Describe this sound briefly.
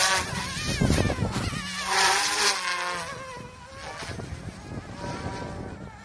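Small electric GOOSKY S2 RC helicopter in flight, its motor and rotor making a steady insect-like buzzing whine whose pitch wavers as it manoeuvres.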